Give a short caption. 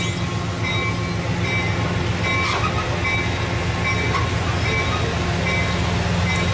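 Amtrak Pacific Surfliner passenger cars rolling past close by: a steady rumble of wheels on rail with a low hum.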